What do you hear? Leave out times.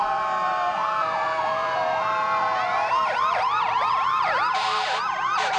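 Several fire truck sirens wailing at once, their rising and falling sweeps overlapping.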